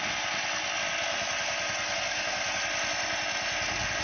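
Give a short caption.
Portable electric air compressor running with a steady buzz as it pumps up a flat pickup-truck tire. Two stretches of low rumble come and go under it.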